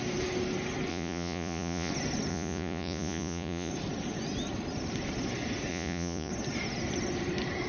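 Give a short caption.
Outdoor ambience that starts abruptly: a steady, even rushing noise with faint, scattered bird chirps.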